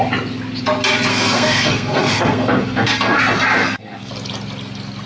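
A metal ladle clinks and scrapes in an aluminium stockpot while water is poured into the pot from a plastic jug, over a steady low hum. The clatter and splashing stop abruptly about four seconds in.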